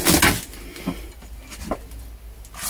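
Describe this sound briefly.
Old hand tools being handled and set down on a wooden workbench.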